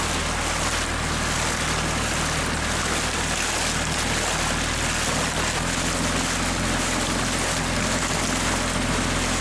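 Small outboard motor pushing an inflatable dinghy at speed, a steady drone, with water rushing along the hull and wind buffeting the microphone. The engine note shifts slightly about five and a half seconds in.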